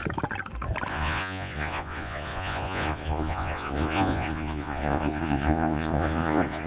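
Air bubbles and water churning, heard underwater through a GoPro's waterproof housing as a dense, crackling bubbling.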